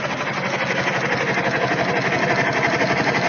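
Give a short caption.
Mid-1940s naval steam engine, rated 8 HP at 500 RPM, running with a fast, even clatter. Its speed rises and falls several times in slow swells.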